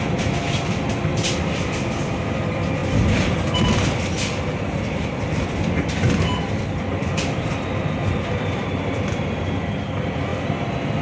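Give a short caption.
MAN NL323F diesel single-deck bus on the move: a steady engine and road rumble.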